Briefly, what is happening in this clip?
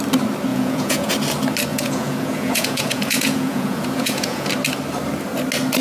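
Cardboard retail box being turned over and handled: scattered clicks, taps and short scratchy scrapes.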